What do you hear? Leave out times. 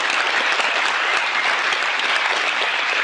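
Audience applauding steadily, a long round of applause from a large crowd.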